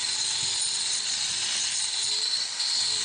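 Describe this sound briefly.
A handheld power tool cutting into a concrete hollow-block wall for the wiring.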